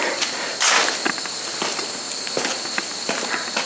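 Soft footsteps and small handling noises, with one louder scuff about a second in, then faint scattered ticks.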